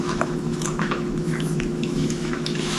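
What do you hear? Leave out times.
A baby's faint chewing and lip-smacking on a mouthful of soft durian: scattered small wet clicks and smacks over a steady low hum.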